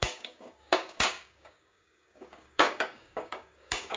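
Oil and ghee heating in an iron kadai on a gas stove, crackling with scattered, irregular sharp pops.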